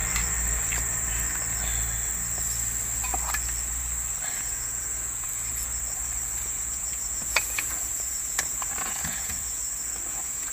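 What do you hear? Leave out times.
Steady high-pitched drone of forest insects, with a few sharp clicks and knocks of a plastic ladle against a metal cooking pot and enamel plate as soup is served.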